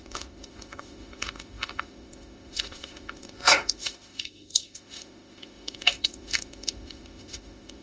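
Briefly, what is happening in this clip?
Plastic piping bag squeezed to push thick slime out into a glass bowl: scattered small crackles and pops.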